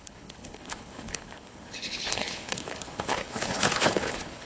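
Small wood fire of sticks, twigs and pine cones burning in a rocket stove, crackling with scattered sharp snaps and pops. From about two seconds in there is a louder, denser stretch of rustling and crackling.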